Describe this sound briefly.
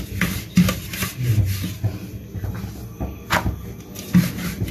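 Wooden rolling pin rolling out bread dough on a floured stone countertop: soft rubbing and low thuds, with irregular light knocks of the wood against the counter.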